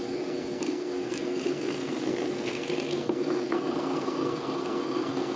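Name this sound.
drill press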